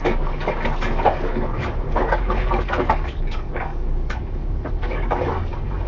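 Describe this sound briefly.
Bare feet treading soapy laundry in a plastic basin of water, with irregular wet squelches and slaps at each step.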